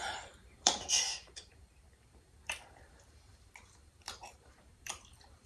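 Close-miked chewing of a mouthful of food: soft wet chewing in the first second and a half, then faint mouth clicks about once a second.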